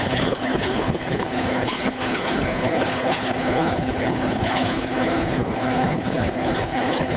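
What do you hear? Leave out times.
Fishing boat's engine running with a steady drone.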